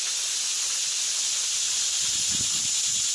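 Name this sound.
cicadas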